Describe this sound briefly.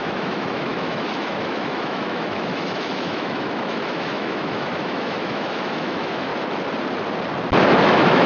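Rushing water running steadily, as from a river or stream, with no distinct tones.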